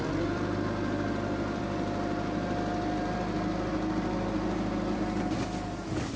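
Truck engine idling steadily, stopping suddenly about five and a half seconds in.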